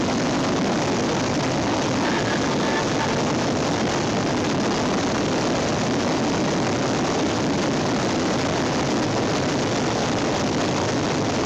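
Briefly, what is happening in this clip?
Fireworks finale barrage: many bursts and crackles going off so close together that they merge into one steady, loud rush of noise, with no single bang standing out.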